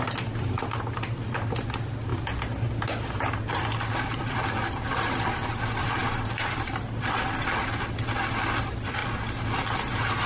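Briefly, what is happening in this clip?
Plastic food pouches crinkling and rustling as squash salad is tipped into an enamel bowl.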